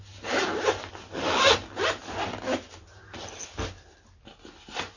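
Front-panel expansion zipper of a Krydex tactical expandable backpack being unzipped in several short pulls with pauses between them, opening out the panel's extra room.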